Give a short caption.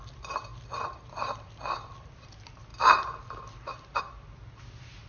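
A German Shepherd gnawing and mouthing a partly frozen raw NY strip steak on a plate. It makes a string of sharp clicks and knocks as teeth and hard meat strike the plate, several of them ringing briefly.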